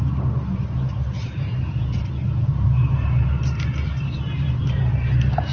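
A steady low hum, with a few faint clicks and taps from a small action camera being handled and turned in the hands.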